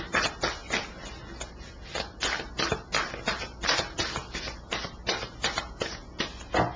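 A deck of tarot cards being shuffled by hand: a run of short, sharp card snaps and slaps, irregular, about three a second.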